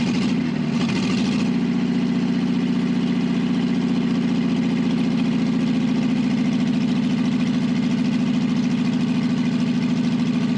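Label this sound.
car engine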